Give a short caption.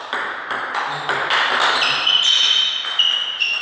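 Table tennis rallies: the plastic ball clicking off the table and the rubber bats in quick exchanges, each hit ringing briefly in the hall. The rallies are separated by short pauses between points.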